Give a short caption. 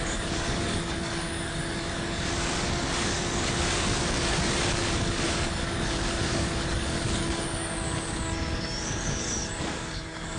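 Electric motor and propeller of a HobbyKing Breeze foam RC plane, heard from its onboard camera in flight.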